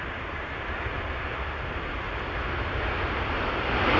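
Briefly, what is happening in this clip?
Airbus A330-200 twin-engine jetliner at takeoff thrust as it lifts off and climbs away.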